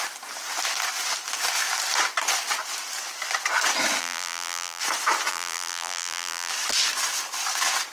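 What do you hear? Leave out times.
Plastic bubble wrap being handled and pulled off a small item, crinkling and crackling with many irregular sharp clicks.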